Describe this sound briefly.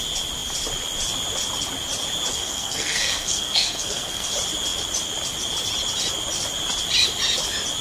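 Insects calling.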